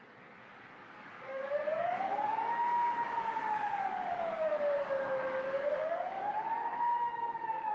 Rue de Bernex, Bernex, Suisse - Swiss Alarm sirens Test
Test des sirènes d'alarme dans toute la Suisse le premier mercredi de février.
Test of alarm sirens throughout Switzerland on the first Wednesday of February.
Rec: Zoom F2n + proceed